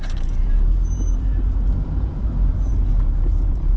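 Low, steady rumble of a car's engine and tyres heard inside the cabin while driving slowly, with a few light clicks at the start.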